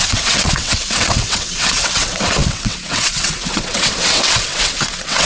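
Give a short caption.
A riding mule walking, its hooves landing in irregular clops and thuds on the ground.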